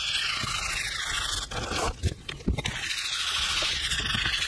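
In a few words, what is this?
leather rubbing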